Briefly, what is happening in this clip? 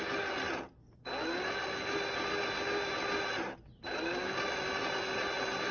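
Power drill boring a small twist bit into a knife's brass bolster, run in short pulses.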